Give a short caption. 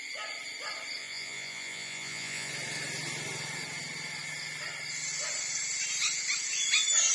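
Young puppies nursing on their mother, giving short squeaks and whines.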